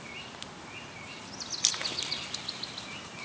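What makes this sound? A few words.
songbird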